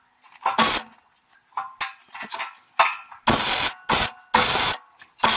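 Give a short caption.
MIG welder laying short runs on steel sheet.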